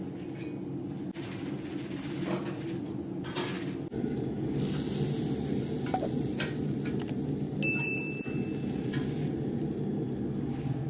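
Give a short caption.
Steel spatula and knife clinking and scraping on a steel flat-top griddle as folded birria tacos are cut and lifted, over a steady low hum.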